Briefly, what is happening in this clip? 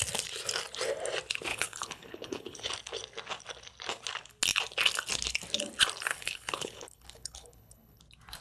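Close-up crunching and chewing of crispy black pepper fried chicken.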